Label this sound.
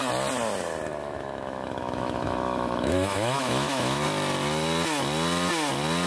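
chainsaw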